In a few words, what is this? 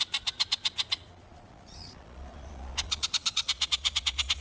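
dollarbird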